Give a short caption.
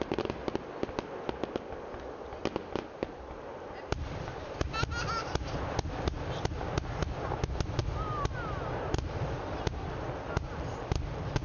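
A fireworks finale: aerial shells bursting in a rapid, irregular run of bangs and crackles.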